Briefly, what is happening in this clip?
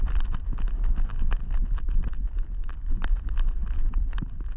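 Wind buffeting the microphone in a steady low rumble, with irregular crunching footsteps on a rocky hill path.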